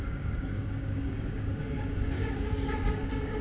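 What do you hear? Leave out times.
Driverless metro train heard from inside the carriage while it moves.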